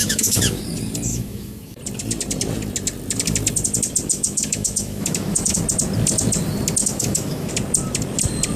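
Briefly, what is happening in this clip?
Hummingbirds chipping around a feeder: quick runs of thin, very high-pitched chips.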